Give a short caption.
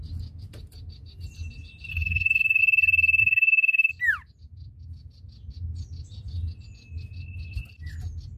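Caged common iora (cipoh) singing its long drawn-out 'ngesir' call.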